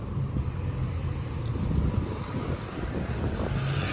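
Street traffic: car engines running close by, mostly a steady low rumble, with one engine's hum growing stronger near the end.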